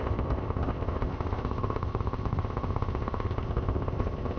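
Off-road vehicle engine running steadily with a fast, even beat, holding an even speed without revving.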